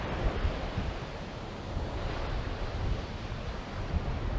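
Ocean surf washing steadily onto the beach, with wind buffeting the microphone in gusts.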